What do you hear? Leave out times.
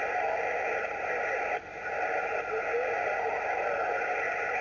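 Yaesu HF transceiver receiving on the 20-metre band, its speaker giving steady, narrow-band static hiss.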